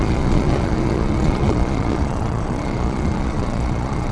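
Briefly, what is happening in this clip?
Wind buffeting the microphone and tyre noise from a 2000 W DIY electric bike riding along.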